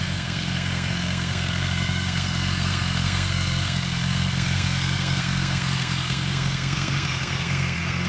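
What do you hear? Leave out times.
BMW S1000XR's inline-four engine idling steadily, growing slightly louder as it goes on.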